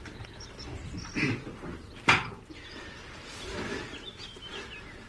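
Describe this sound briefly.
A man moving about a room and sitting on or rising from a wooden chair: rustling and creaking.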